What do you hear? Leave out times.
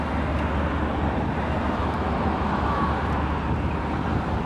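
Distant diesel freight locomotives working slowly uphill.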